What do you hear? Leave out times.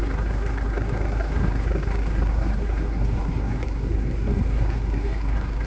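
Car engine idling steadily.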